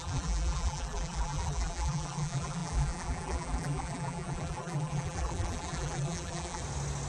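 Steady outdoor background noise: a constant low rumble and hum with a faint hiss above it, unchanging throughout, of the kind distant road traffic makes.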